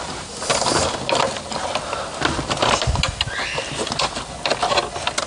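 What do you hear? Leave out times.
A Wi-Fi antenna cable is being fed by hand behind a car's plastic dashboard and glovebox trim: soft rustling with a few scattered light clicks and taps of plastic.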